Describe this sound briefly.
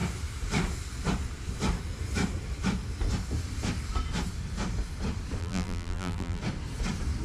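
Two-cylinder GWR Manor class steam locomotive 7812 Erlestoke Manor pulling away: a steady hiss of steam.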